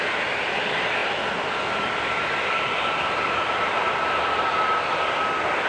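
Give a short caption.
Jet airliner engines during landing.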